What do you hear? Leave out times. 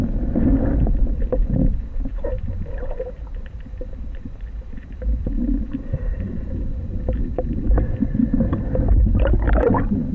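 Underwater sound through a speargun-mounted camera's housing: a low, muffled rumble of moving water with scattered clicks and knocks.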